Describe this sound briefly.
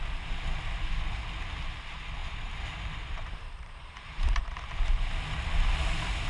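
Wind buffeting a helmet-mounted camera's microphone and mountain bike tyres rolling fast over a dirt trail during a downhill run.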